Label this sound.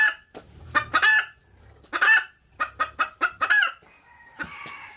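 chicken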